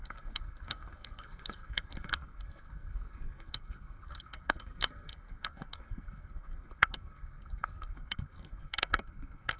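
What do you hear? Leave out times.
Raindrops tapping irregularly and sharply on the camera and windscreen, close to the microphone, over the steady running of a Honda ADV 150 scooter and its tyres on a wet road.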